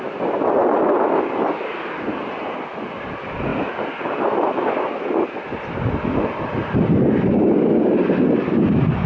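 Boeing 737 jet engines running at taxi power as the airliner taxis, a steady rush that swells and grows louder near the end, with gusty wind buffeting the microphone.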